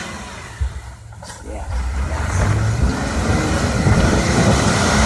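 Two-door Jeep Wrangler's engine working under load as it climbs a snowy, rutted trail obstacle, revving up and growing louder from about one and a half seconds in.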